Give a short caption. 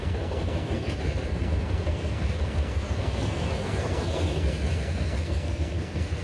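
Freight cars rolling past close by: a steady rumble of steel wheels on rail with a continuous clickety-clack over the rail joints as coil cars, a tank car and covered hoppers go by.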